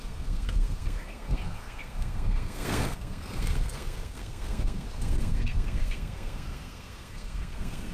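Wind buffeting the microphone outdoors: an uneven low rumble that swells and drops, with a brief louder rush about two and a half seconds in. Faint short bird chirps sound now and then above it.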